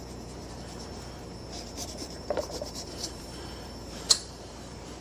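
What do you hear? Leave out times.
Small carving knife cutting and scraping into cantaloupe rind, in a few faint scrapes and soft clicks.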